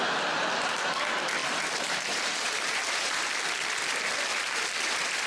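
Large theatre audience applauding, a dense, steady round of clapping.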